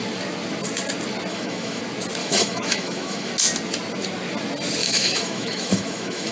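Cotton bandage being handled as its end is tucked in around the knee: soft rustling with a few light clicks, the sharpest about three and a half seconds in, over a low steady hum.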